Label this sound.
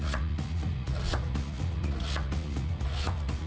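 knife chopping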